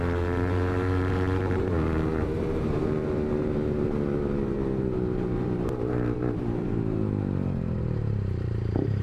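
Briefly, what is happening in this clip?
Yamaha motorcycle's engine heard from the saddle while riding.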